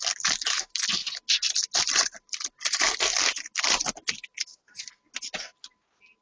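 Foil wrapper of a trading-card pack crinkling and tearing as it is ripped open by hand: a fast run of crackles that thins out about four and a half seconds in and stops about five and a half seconds in.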